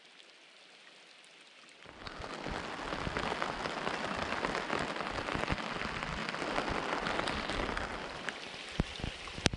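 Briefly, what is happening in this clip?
Rain falling.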